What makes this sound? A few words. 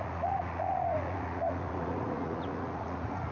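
bird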